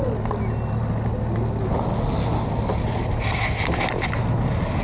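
Bass boat outboard motor idling with a steady low hum, with a few sharp knocks about four seconds in.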